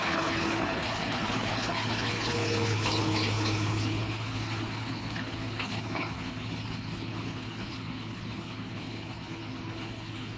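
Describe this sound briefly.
Diesel engine of farm haying machinery running steadily, with a few sharp knocks.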